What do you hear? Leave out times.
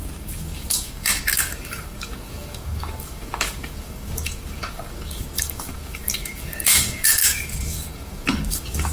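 Roasted salted sunflower seeds being cracked open in the shell while eating.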